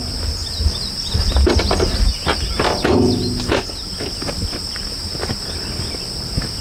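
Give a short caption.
Steady high-pitched chirring of insects in a rural field.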